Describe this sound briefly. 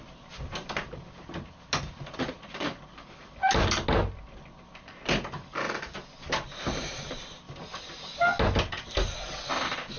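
A door being handled in a small room.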